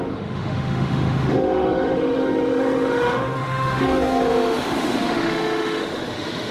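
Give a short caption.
Diesel locomotive horn sounding a chord of several notes in long and short blasts over the low rumble of the passing train.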